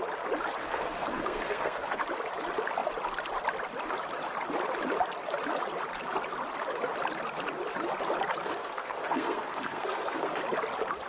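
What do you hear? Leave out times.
River water flowing: a steady, unbroken rush full of small splashes and trickles.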